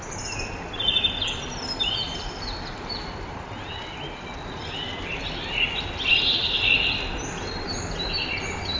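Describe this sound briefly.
Steady rush of flowing water, with many songbirds chirping and singing over it in short, overlapping phrases.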